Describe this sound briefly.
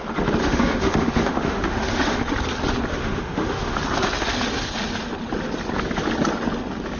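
Ride noise from an electric mountain bike on a rough trail: a steady rushing noise with frequent small knocks and rattles.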